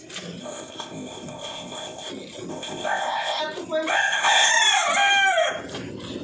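A rooster crows once, a long call in two parts beginning about two and a half seconds in, the second part louder and held before it breaks off.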